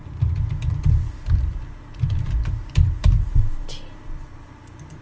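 Typing on a computer keyboard: an irregular run of keystrokes, with sharp clicks and dull thumps, that thins out near the end.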